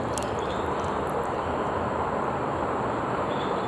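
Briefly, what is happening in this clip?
Liquid soup base squeezed from a plastic sachet onto soba noodles.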